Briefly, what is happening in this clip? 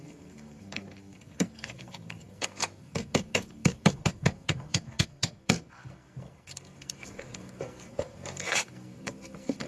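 Construction work on vinyl soffit.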